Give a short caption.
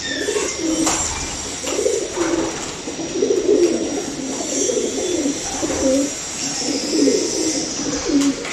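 A flock of caged homing pigeons cooing.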